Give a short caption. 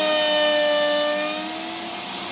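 Router in a router table trimming the edge of a round stacked wooden disc with a bearing-guided flush-trim bit: a steady high whine with cutting noise.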